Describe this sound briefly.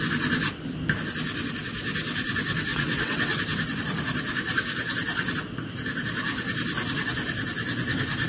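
Graphite pencil shading on paper.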